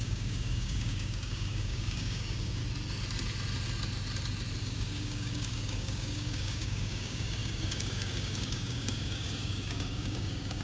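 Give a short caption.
Model DE15 diesel locomotive running along the layout track: a steady low hum and hiss.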